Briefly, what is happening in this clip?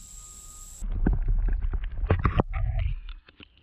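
Action camera lowered into shallow marsh water.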